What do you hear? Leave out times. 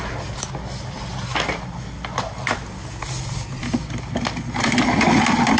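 Handling noise from a vintage 1980 Electrolux Olympia 1 canister vacuum.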